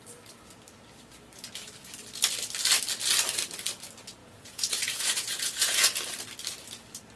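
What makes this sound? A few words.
card pack wrapper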